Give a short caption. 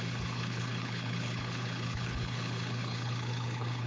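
A steady low mechanical hum runs throughout, with a few faint metal clicks of a small socket tool as the clutch bolts are tightened.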